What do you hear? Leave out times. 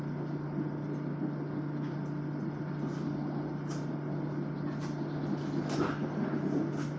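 Inside an M7 electric multiple-unit commuter train running between stations: a steady electric hum over the rumble of the wheels on the rails, with scattered clicks and squeaks.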